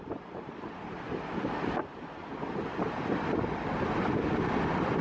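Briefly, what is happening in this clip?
Wind rush and road noise of an open-top 1995 Jaguar XJS V12 cruising at highway speed, with wind buffeting the microphone; the engine itself is barely heard.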